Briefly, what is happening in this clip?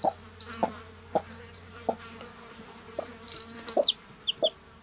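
Two-day-old chicks peeping in many short high chirps, a Brahma hen clucking low, and insects buzzing steadily. Sharp taps are scattered throughout.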